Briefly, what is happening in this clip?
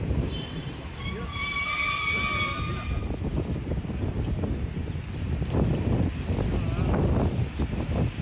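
City street ambience with traffic rumbling.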